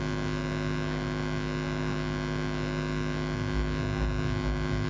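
Steady electrical hum with several steady tones under a faint hiss. Uneven low rumbling joins it from a little under three and a half seconds in.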